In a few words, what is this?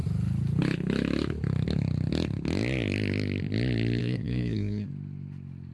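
vehicle engine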